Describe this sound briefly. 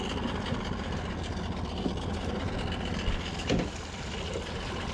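Boat motor running steadily at low speed.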